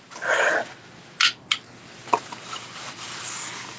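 Handling noise from a metal rhinestone necklace being set out: a short soft rustle, then two sharp clicks about a quarter of a second apart, followed by faint ticks and shuffling.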